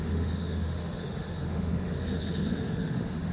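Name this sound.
model airplane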